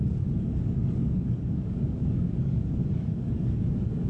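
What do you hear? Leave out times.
Airbus A330 cabin noise while taxiing: a steady low rumble of the engines and the airframe rolling on the ground, heard from inside the cabin.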